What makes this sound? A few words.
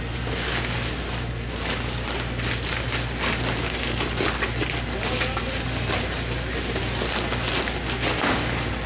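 packaging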